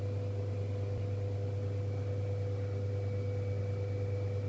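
Steady low electrical hum with a fainter higher tone over a light hiss.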